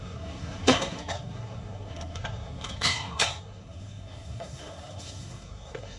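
Steel-lined wooden hot pots and lids being handled and set down: a sharp clatter about a second in, a ringing metallic clatter around three seconds in, and a lighter knock near the end.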